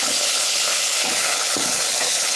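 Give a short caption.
Chopped onion and curry leaves sizzling in hot oil in a stainless steel pot, stirred with a steel ladle that scrapes the pot now and then, several light strokes over the steady sizzle.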